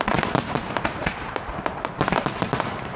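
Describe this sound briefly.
Fireworks finale at close range: a rapid, near-continuous run of shell bursts and crackling.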